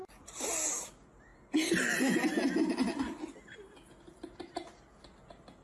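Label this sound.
cat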